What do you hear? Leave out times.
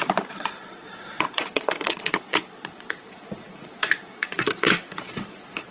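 Clear plastic blister packaging crackling and clicking under the hands as a coiled USB cable is handled and lifted out of it: irregular small clicks.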